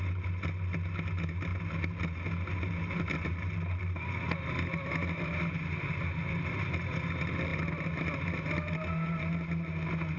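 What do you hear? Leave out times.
Race car engine heard from inside the cockpit, running continuously at steady revs.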